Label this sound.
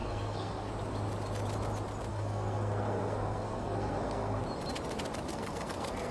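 nature ambience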